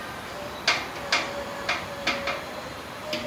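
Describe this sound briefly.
Metal clanks and knocks as a Jeep 4.0L engine and transmission, hanging from a steel engine hoist, are shifted and lowered.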